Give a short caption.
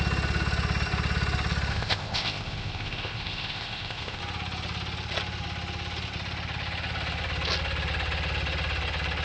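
Tata Ace pickup's small engine idling steadily, with a few sharp knocks from handling close to the microphone.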